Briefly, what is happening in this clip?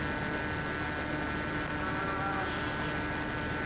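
Steady electrical hum and hiss on the recording.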